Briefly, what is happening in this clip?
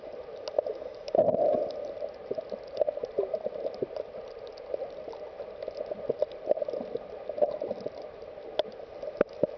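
Muffled underwater sound from a camera filming below the surface: continuous gurgling and sloshing of water, swelling and fading irregularly, with faint scattered clicks.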